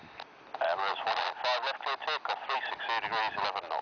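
Air traffic control radio voice heard through a handheld airband scanner's speaker, thin and tinny, coming in about a second in and running on as continuous talk.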